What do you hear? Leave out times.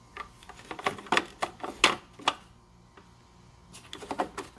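Plastic clicks and rattles of a brake light bulb socket being pushed into a 2017 Nissan Rogue's tail light housing and twisted to lock.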